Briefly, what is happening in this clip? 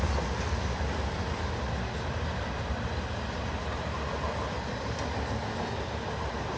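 Covered hopper cars of a long freight train rolling past, their wheels running on the rails in a steady rumble.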